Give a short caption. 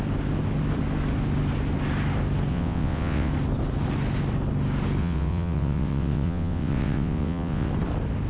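Cruiser motorcycle engine running steadily at road speed, with heavy wind noise on the microphone from riding.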